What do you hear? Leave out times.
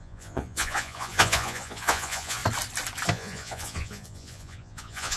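Water splashing and sloshing.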